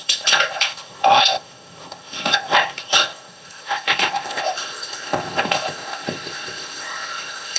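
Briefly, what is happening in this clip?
Steel gears and synchro parts of a Tata 407 GB-20 gearbox main shaft clinking and clanking against each other and the shaft as they are handled and slid on by hand.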